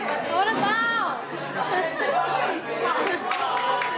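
Several people chattering over one another, with one high voice rising and falling in pitch about a second in.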